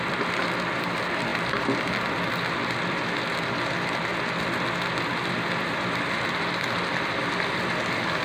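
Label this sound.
frying food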